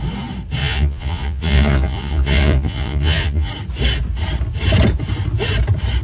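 Hand backsaw cutting across the grain of a wooden board in steady back-and-forth strokes, about two a second, sawing down the side wall of a dado.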